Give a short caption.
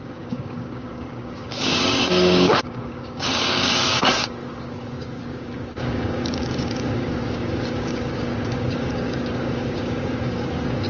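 Power drill with a twist bit boring holes through the bottom of a plastic bucket, running in four steady bursts with a motor whine.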